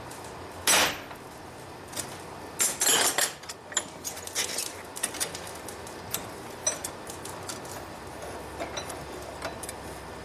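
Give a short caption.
Hammer striking a handled top tool on a hot railroad spike over the anvil, spreading the forged ears apart.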